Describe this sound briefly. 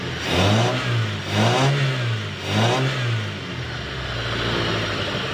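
Mitsubishi Lancer four-cylinder carbureted engine running just after a carburetor overhaul.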